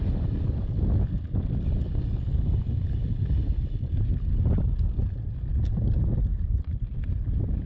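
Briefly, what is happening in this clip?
Wind buffeting the microphone over a constant rough rumble from a mountain bike descending a rocky mountain trail.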